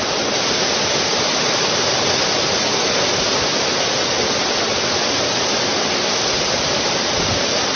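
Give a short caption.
Small waterfall splashing steadily into a pool below, an even rush of falling water.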